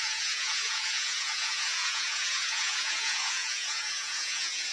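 A steady, even hiss, loud and unbroken, with no distinct events in it.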